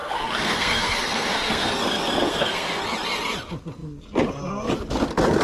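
RC crawler truck's electric motor and gearbox whining, the pitch rising and falling with the throttle as it climbs over rock. The whine drops away about three and a half seconds in, leaving scattered knocks and scrapes.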